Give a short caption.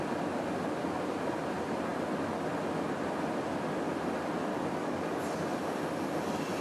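Steady, even rushing noise of a KC-135R Stratotanker in flight, heard inside the aircraft.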